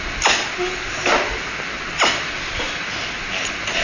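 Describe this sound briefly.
Smacking kisses at close range.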